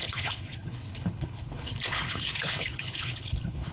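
Water splashing and sloshing as a hand stirs through a shallow tub of live, writhing eels, with irregular small splashes and drips.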